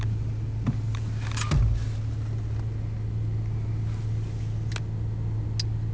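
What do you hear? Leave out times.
Car engine idling steadily, heard from inside the cabin.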